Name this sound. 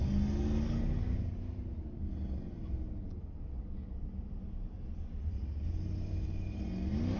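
car engine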